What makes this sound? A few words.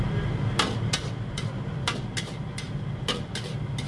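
wok ladle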